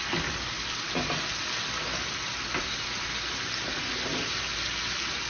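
Chicken wings deep-frying in a pan of hot oil with a steady sizzle. A few short knocks come from a metal slotted spoon against the pans as the fried wings are lifted out and dropped into the sauce.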